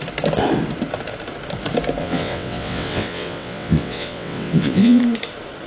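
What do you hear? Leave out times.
Light typing on a computer keyboard, with scattered clicks.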